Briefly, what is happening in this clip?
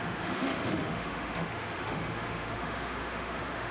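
Steady running of heavy diesel yard vehicles, a container truck and a container forklift.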